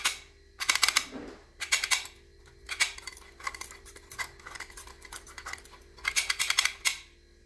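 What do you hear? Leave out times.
Metal clicking and clacking in irregular clusters from an old rim lock being handled and worked by hand, its key and bolt parts rattling.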